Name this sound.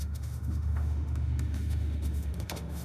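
fabric cover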